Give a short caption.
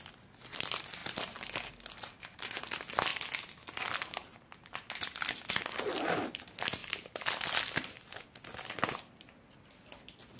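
Plastic wrapper of a KitKat Chunky bar crinkling and crackling as it is opened and peeled off the bar.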